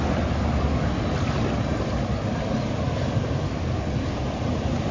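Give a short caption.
Steady rush of turbulent water pouring out of a canal culvert.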